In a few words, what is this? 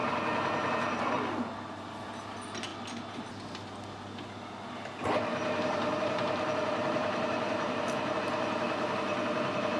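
metal lathe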